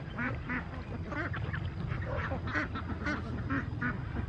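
Waterfowl quacking: a string of short calls, about two a second.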